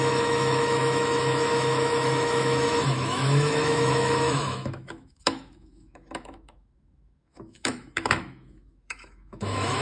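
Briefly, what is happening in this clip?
Bench-top mini lathe's electric motor running with a steady whine while a bead is turned.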